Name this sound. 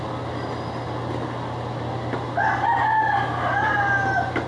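rooster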